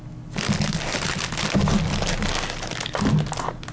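Clear plastic bag around a hockey jersey crinkling as the jersey is handled and turned over, starting about half a second in, loudest a little before the middle, and dying away just before the end.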